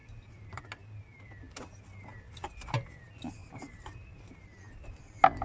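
Small metallic clicks and taps as the camshaft locking tool is handled and seated at the camshaft ends of a VW 1.4 TSI cylinder head, with one louder knock shortly before the end. A high falling chirp repeats a little faster than once a second over a low steady hum.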